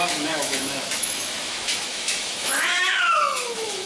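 A cat meowing: one long meow, falling in pitch, about three seconds in.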